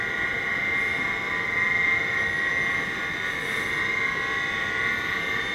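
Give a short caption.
Smiths 201 GVE-FA1 vertical gyro running under power: a steady high whine made of several tones at once.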